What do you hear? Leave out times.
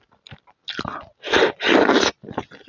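Close-up mouth sounds of a person eating pelmeni: soft, wet chewing clicks.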